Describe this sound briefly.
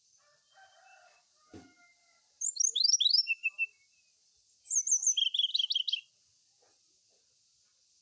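Brown-chested jungle flycatcher singing.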